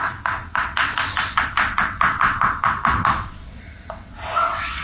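Chalk tapping on a blackboard: about fifteen quick, sharp strokes at roughly five a second as short hatch marks are drawn along the back of a mirror arc, then a softer, longer chalk stroke near the end.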